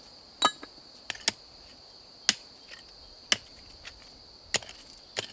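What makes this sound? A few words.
hand tool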